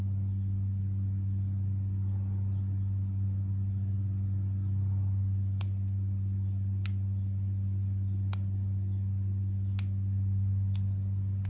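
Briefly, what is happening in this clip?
A steady low hum.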